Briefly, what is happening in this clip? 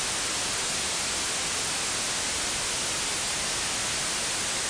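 Loud, steady hiss like static or white noise, even and unchanging, with no engine, pump or drilling sound standing out of it.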